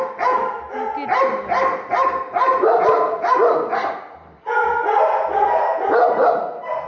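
Several kennelled dogs barking loudly and continuously, the barks overlapping at about three a second, with a brief lull about four and a half seconds in.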